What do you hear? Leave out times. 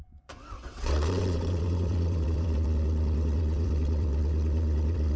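Cold start of a Chevrolet C5 Corvette's 5.7-litre V8: after a few quiet clicks.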